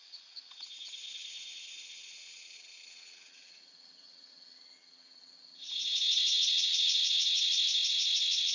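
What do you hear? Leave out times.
Tropical insects calling.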